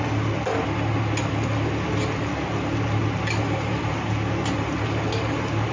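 Metal spoon stirring thick masala in a stainless-steel handi, clinking against the pot a handful of times, the loudest clink about half a second in. A steady low hum runs underneath.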